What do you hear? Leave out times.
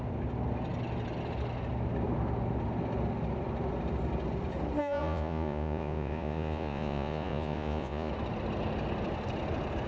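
Class 33 diesel locomotive's Sulzer eight-cylinder engine idling with a steady rumble.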